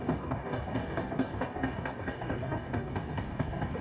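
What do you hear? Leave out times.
Indian express passenger train running on the track, its wheels clattering over the rails in a steady, continuous rattle.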